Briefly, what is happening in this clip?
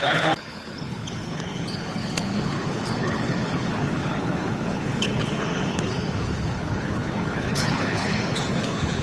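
A basketball bouncing on the court in a large, near-empty sports hall, among indistinct voices.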